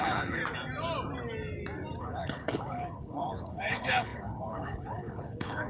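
Indistinct voices of people talking and calling out across a ballfield, with a sharp smack a little under two and a half seconds in and a weaker one near the end.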